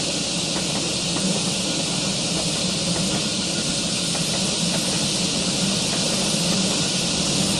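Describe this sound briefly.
Distant diesel locomotive working uphill with a passenger train: a low rumble that grows slightly louder, under a steady hiss.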